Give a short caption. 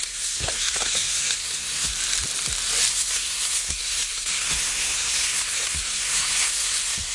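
Chicken thighs and chopped sweet peppers sizzling in hot oil in a frying pan over a wood fire, the loud, steady sizzle setting in as the food drops into the oil. Frequent sharp clicks and taps run through it as a spatula stirs the pan.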